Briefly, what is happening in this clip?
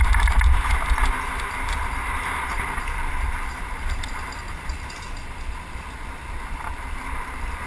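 Mountain bike rolling downhill, its tyres hissing steadily on the road surface, with gusty wind rumbling on the microphone.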